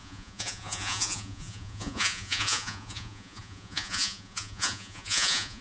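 Craft knife scoring a clear plastic laminating sheet against a metal ruler on a hard glass mat, then the sheet being pulled apart and handled: a run of short, scattered scrapes, crackles and clicks.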